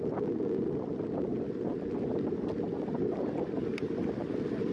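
Wind buffeting the microphone of a camera riding on a moving bicycle: a steady low rumble with faint ticks from the ride over the tarmac.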